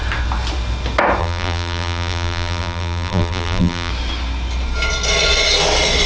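A cutting wire drawn under the base of a freshly thrown clay mug to cut it off the pottery wheel head, a short scraping hiss near the end. Before it come a couple of sharp knocks and a few light taps, over a steady low hum.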